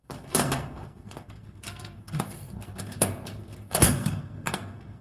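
Irregular metal clicks, scrapes and knocks of a nut driver working a bolt on the steel base frame of a top-load washing machine, with one sharper knock about three and a half seconds in.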